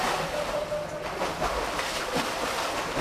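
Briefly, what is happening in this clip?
A swimmer splashing through pool water with butterfly strokes: a steady, loud wash of splashing.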